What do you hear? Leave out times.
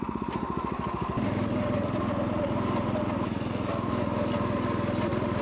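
Small engine of a Hankook GSM-900G walk-behind power tiller running with the throttle raised while its rotary tines churn into grassy soil.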